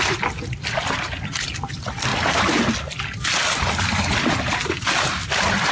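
Muddy water scooped up in a plastic bucket and flung out in repeated splashes, bailing a shallow pool; the splashes come every second or two with trickling in between.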